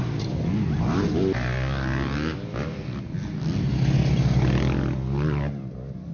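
Motocross dirt bike engines revving, rising and falling in pitch, then holding a steady high-revving tone for several seconds.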